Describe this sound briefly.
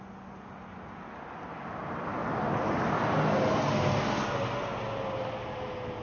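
A coach bus drives past close by on the road.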